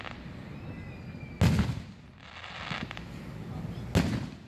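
Aerial firework shells bursting overhead: two loud booms about two and a half seconds apart, each trailing off in a short rumble.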